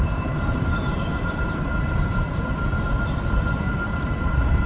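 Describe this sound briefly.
An approaching train, with a steady low rumble and a steady high tone, sounds its locomotive horn.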